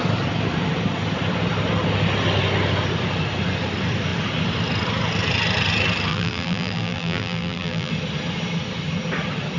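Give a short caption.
Cessna Grand Caravan's single PT6A turboprop running at low power as the plane taxis, a steady hum under a noisy rush.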